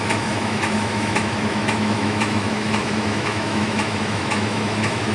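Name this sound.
ticking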